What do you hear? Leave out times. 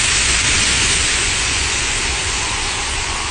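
Rushing hiss of wingbeats from a large murmurating flock of birds wheeling overhead. The hiss is steady and fades gradually as the flock draws away.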